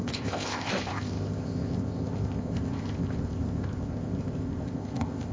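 Shallow water splashing and swishing as hands and wading legs move through it, most of it in the first second or so, then small trickles and drips. A steady low hum runs underneath.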